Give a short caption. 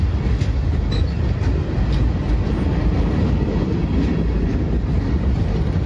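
Freight train passing at close range, a run of boxcars, centerbeam flatcars and tank cars: a steady loud rumble of steel wheels on the rails, broken by frequent sharp clicks and clacks as the wheels cross rail joints.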